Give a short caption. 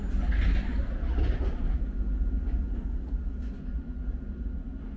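Subway train's door-closing warning.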